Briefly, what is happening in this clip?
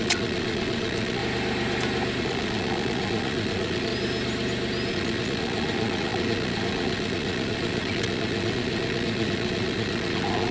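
Steady drone of a boat's diesel engine idling, with a few sharp clicks.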